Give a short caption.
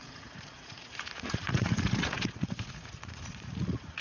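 Riding a bicycle with the camera carried along: wind buffeting the microphone, with a rough low rumble and many clicks and knocks.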